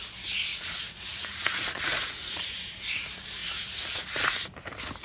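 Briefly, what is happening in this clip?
A palm rubbing a sheet of cardstock pressed onto a gelli plate, dry swishing strokes of hand on paper that press it down to lift the paint for a monoprint.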